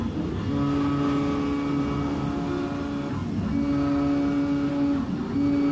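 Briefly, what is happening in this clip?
Stepper motors of a large MINGDA MD-666 FDM 3D printer whining steadily as the print head travels while printing.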